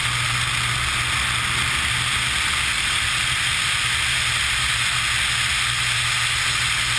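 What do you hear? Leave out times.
Beechcraft Bonanza/Debonair piston engine and propeller running steadily in flight, with heavy wind rush over the wing-mounted camera.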